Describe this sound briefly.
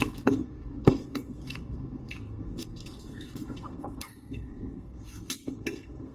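Spoons and forks clinking and scraping against plates, with chewing, as a meal is eaten; irregular small clicks throughout.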